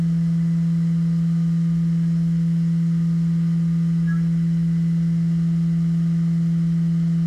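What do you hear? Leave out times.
CNC vertical machining center milling an aluminium adapter plate under flood coolant: a loud, steady hum at one pitch from the spindle and cutter, with faint short high tones a few times.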